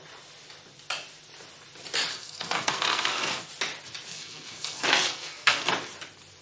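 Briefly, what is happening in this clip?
Rustling and handling noises with scattered soft clicks and knocks, like a door or drawer being worked quietly, irregular throughout with a few louder moments.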